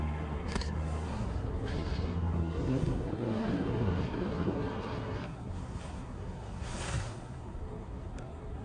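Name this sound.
street traffic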